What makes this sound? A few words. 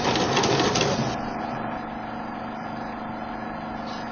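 hum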